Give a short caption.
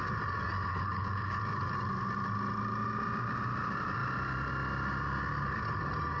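Zontes T350 motorcycle's single-cylinder engine running while riding along at road speed, its pitch shifting a few times, mixed with wind noise on the microphone.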